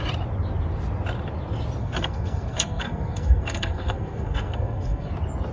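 Irregular metallic clicks from a hand wrench tightening the high-pressure fuel line nut on a direct-injection high-pressure fuel pump, over a low steady hum.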